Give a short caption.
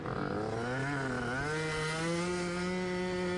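Yamaha Aerox scooter's two-stroke engine with a Polini 70cc big-bore kit, ridden hard.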